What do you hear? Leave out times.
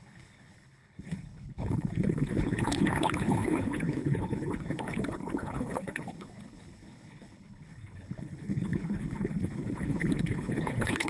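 Scuba diver breathing through a regulator underwater.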